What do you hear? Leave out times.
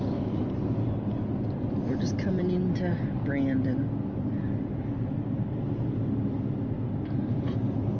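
Steady road and engine noise heard inside a moving car's cabin.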